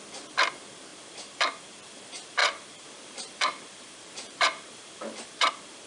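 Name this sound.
clock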